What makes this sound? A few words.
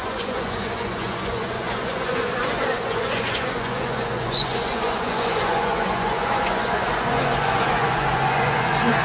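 honey bees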